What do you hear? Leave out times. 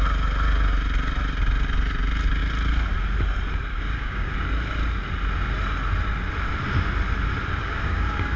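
Motocross dirt bike engine running under throttle, heard from a camera mounted on the bike, with heavy wind buffeting on the microphone.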